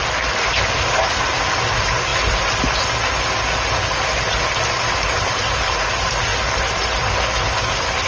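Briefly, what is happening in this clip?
A pan of food simmering on the stove: a faint, steady sizzling hiss with a few small pops, getting slightly quieter.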